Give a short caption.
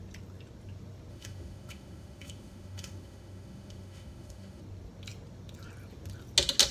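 A person chewing a forkful of food from a sloppy joe meal, with faint scattered mouth clicks over a low steady hum.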